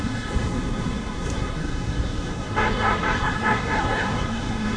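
A car horn sounds once about three seconds in: a steady honk lasting just over a second, over continuous street traffic noise.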